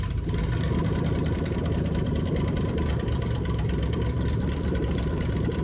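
Toyota 1UZ-FE V8 idling unsilenced with no exhaust fitted, running rough and lumpy like a lumpy cam. The VVT-i oil control valve on bank one is forced on, throwing that bank's cams to full advance; the lumpiness shows the valve and cam phasing are working.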